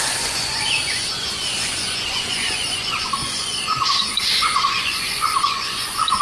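Tropical forest ambience: birds calling and insects droning. A high insect-like note pulses a little more than once a second, and a series of short, quick chirping calls repeats through the second half.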